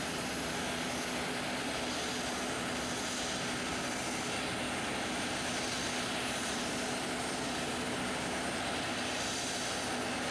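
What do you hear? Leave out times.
Steady jet engine noise from airliners on an airport apron, with a steady low hum underneath.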